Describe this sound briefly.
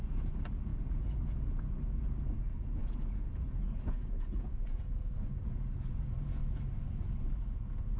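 Car driving slowly over a rough, patched road: a steady low rumble of engine and tyres.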